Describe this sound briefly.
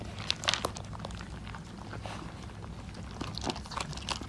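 Several Boxer puppies crunching and chewing dry kibble: a quick, irregular run of small crunches and clicks over a steady low hum.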